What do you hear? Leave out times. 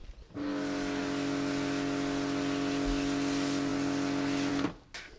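Kärcher K5 electric pressure washer running with a steady motor hum under the hiss of a snow-foam lance spraying.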